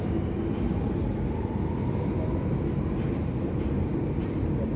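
Steady low rumble and hiss of an underground metro station platform, with a faint thin whine that drifts slightly up in pitch in the first couple of seconds and fades.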